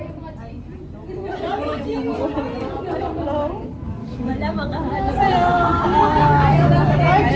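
A group of people chattering and talking over one another in a large room, with a low steady hum coming in near the end.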